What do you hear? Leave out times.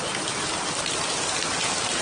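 Steady rain falling, with frequent sharp ticks of nearby drops.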